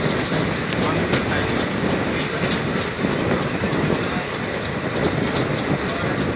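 Passenger train running at speed, heard from a coach window: a steady rumble of steel wheels on the rails with faint clicks now and then.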